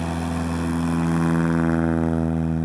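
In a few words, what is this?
light aircraft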